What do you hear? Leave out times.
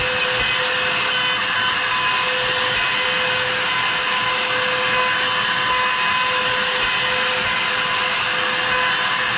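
Makita trim router cutting a bowtie recess in wood through a template, over a steady rushing noise.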